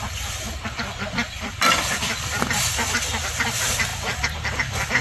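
Poultry calling faintly in short repeated notes, with one sharp knock about one and a half seconds in as the loudest sound.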